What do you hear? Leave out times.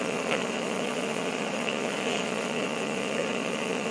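Aquarium pump humming steadily, with water trickling and a few faint drips.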